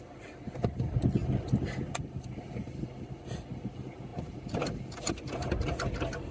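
Diesel car engine running at idle, heard from inside the cabin as a steady low hum, with scattered knocks and clatter over it, busiest about a second in and again near five seconds.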